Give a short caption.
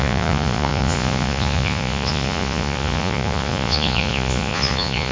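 Outdoor ambience of scattered short bird chirps.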